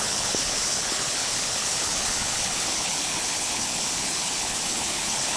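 Waterfall sliding down a steep rock slab into a natural pool: a steady rushing hiss of falling water.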